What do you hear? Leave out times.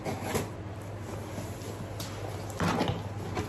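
Scissors cutting the packing tape on a cardboard shipping box, with irregular scrapes, clicks and cardboard rustling as the box is worked open.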